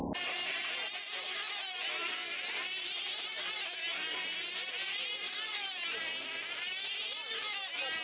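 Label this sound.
model aircraft engine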